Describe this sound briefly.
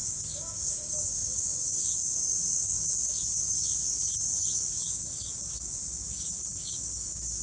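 A steady high-pitched insect chorus, cricket-like, with short faint chirps scattered through it.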